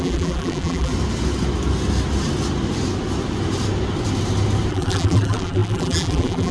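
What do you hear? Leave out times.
LA Metro E Line light rail train heard from inside the car while running along the track: a steady rumble of wheels on rail, with scattered light clicks and rattles and a faint whine.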